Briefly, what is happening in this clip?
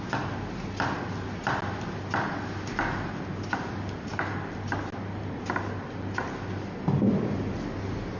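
A kitchen knife cutting vegetables on a cutting board.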